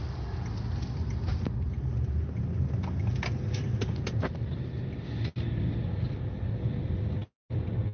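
Steady low road and engine rumble inside a moving car's cabin, with a few light clicks and knocks. The sound cuts out briefly twice near the end.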